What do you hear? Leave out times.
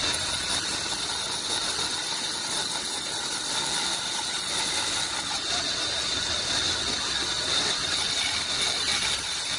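Bandsaw cutting a thick hardwood board along a curved line: a steady, high-pitched hiss from the blade in the wood.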